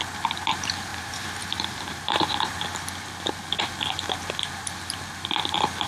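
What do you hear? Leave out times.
A ferret eating vitamin supplement from the nozzle of a squeeze tube: small irregular wet clicks and mouth smacks of chewing and licking.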